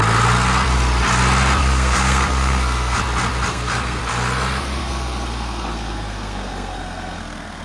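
Farmtrac tractor's diesel engine running hard while it blows gulal powder out of its upright exhaust stack, then getting steadily quieter. A faint whine falls in pitch over the second half.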